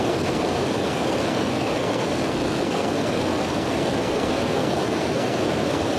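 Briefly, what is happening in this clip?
Skyranger microlight in cruising flight, heard on board: a steady, unbroken drone of engine and propeller mixed with rushing wind.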